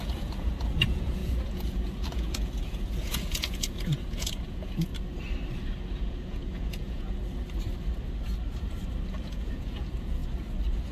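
Steady low hum inside a car cabin, with scattered small clicks and rustles from people eating and handling their food.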